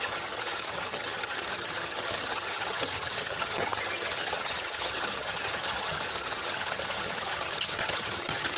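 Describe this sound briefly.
Steady rain falling, with irregular drops tapping sharply close by.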